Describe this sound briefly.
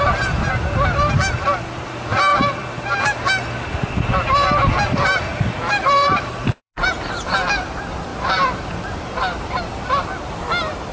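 Canada geese honking in flight, many overlapping calls from a passing flock.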